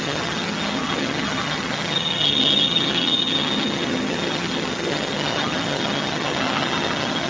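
Cars driving slowly through floodwater, their engines running under the steady wash of water and rain. A brief high tone sounds for about a second, a little over one and a half seconds in, and again faintly near the end.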